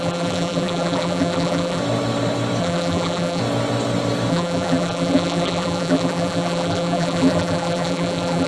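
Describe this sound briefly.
Steady hum of a reef aquarium's pump, with water circulating; several fixed tones over an even hiss, unchanging throughout.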